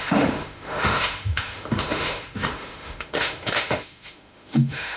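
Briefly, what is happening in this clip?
Household items being handled, rubbed and set down inside a wooden cupboard as it is tidied: scattered light knocks and rubbing.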